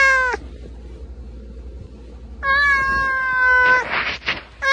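Domestic cat meowing three times with a plush toy in its mouth: a short call, then a long one held for over a second, then another short call near the end, with a brief breathy rush between the last two.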